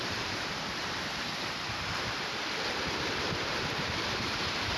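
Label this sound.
ocean waves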